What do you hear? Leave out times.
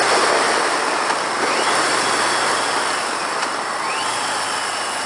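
1982 Yamaha XJ650's inline-four engine running at cruising speed under a heavy rush of wind.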